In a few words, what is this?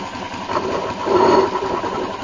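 engine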